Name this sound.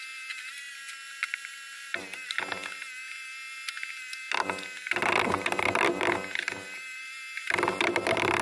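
plywood board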